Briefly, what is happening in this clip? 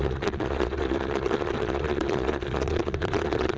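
Hail pelting the car's roof and windshield, a dense, steady clatter of small impacts, over the rumble of the car driving, heard inside the cabin.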